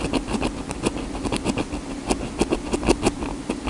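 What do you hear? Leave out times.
Wooden ear pick scratching inside an earphone bud.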